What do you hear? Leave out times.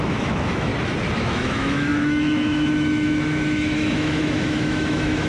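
Vintage Rupp Nitro free-air snowmobile's two-stroke engine running hard through an ice-oval race, with other race sleds running alongside.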